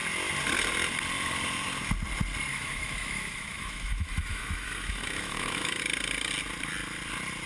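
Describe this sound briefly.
Dirt bike engine heard from onboard, revving up and down through the gears, with wind on the microphone and scattered thuds and clatter from bumps and landings.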